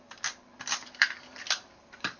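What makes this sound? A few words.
tape runner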